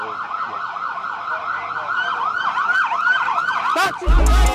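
Police car siren on a fast yelp, its pitch sweeping up and down about three times a second. A loud low rumble cuts in near the end.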